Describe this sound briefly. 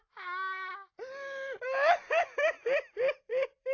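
A high-pitched cackling laugh.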